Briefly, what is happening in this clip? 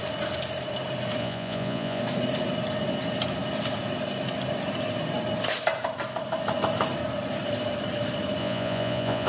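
A steady mechanical hum with a high whine runs throughout. Scattered sharp metallic clicks and taps come from hand tools on the motorcycle's engine casing and bolts.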